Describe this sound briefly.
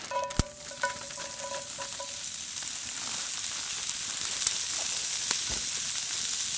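Wood campfire crackling with sharp, irregular pops.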